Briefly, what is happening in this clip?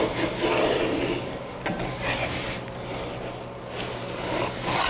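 A knife sawing through the crisp baked puff-pastry crust of a beef Wellington: faint rasping strokes of the blade, in a few short spells with pauses between.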